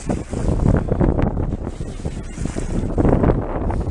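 Wind buffeting the microphone in irregular gusts, over water washing along the hull of a boat at sea.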